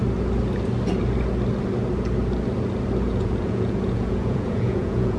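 A steady low hum under a faint hiss, with a couple of very faint soft clicks.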